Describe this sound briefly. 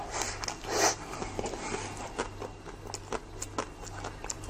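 Close-up eating sounds of biting into and chewing a chocolate-topped ice cream cone.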